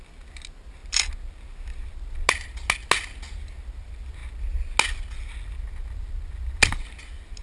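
Shotgun shots from other hunters: about six sharp reports spread irregularly, two in quick succession around two and a half seconds in, the loudest near the end.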